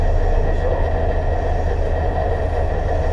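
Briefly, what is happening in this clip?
Tobu 6050 series electric train, motor car MoHa 6169, giving a steady low rumble and hum, with no distinct knocks or changes.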